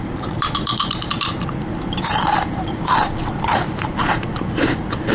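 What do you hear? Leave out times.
A person biting into and chewing crispy snack chips close to the microphone.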